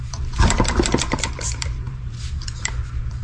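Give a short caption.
M17B miniature single-cylinder gas engine being flicked over by its flywheel to start, its exhaust packed with fiberglass and steel wool.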